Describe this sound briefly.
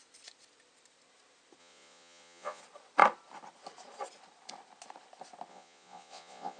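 Plastic toy transformation-belt buckle being handled and fitted onto a belt strap: quiet, irregular clicks, taps and rubbing of plastic against the strap and fingers.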